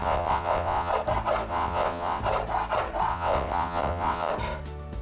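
Chef's knife chopping fresh parsley on a wooden cutting board: a quick, steady run of knife strokes that dies away near the end.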